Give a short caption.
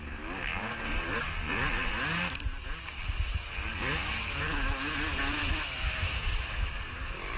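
Yamaha YZ250 two-stroke motocross engine revving up and falling off again and again as it is ridden hard around a dirt track, with steady low wind rumble on the microphone and a few sharp knocks from the bumps.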